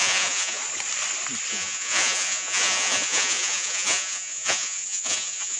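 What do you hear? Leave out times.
Footsteps and the rustle and swish of ferns and tall grass as people push through dense swamp undergrowth, in irregular crackling strokes. A steady high insect buzz runs underneath.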